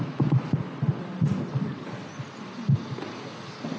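A handheld microphone being handled: irregular dull low thumps, several close together in the first second, then two more spaced out, over faint room hiss.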